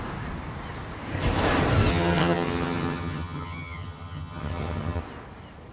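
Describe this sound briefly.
Ocean surf.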